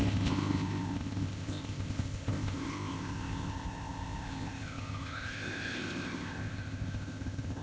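Bajaj motorcycle engine running at low speed, heard from the rider's seat, its note dipping and swelling a little as the bike creeps past stopped cars.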